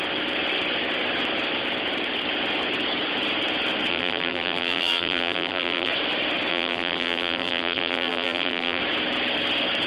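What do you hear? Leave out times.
Steady, loud drone of a light airplane's engine and propeller heard from inside the cabin in flight, with a constant hum under it.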